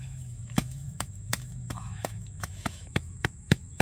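A series of sharp knocks or taps, spaced out at first and then coming about three or four a second in the second half, with the loudest ones near the end.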